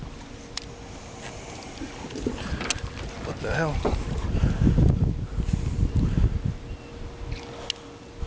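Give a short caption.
Wind buffeting the microphone in uneven gusts.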